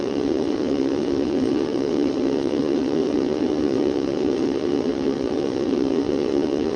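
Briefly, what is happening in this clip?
Electric vacuum cleaner running steadily: an even, unchanging drone with a low hum in it.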